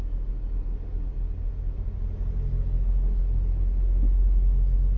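A steady low engine rumble with a deep hum, growing louder about three seconds in.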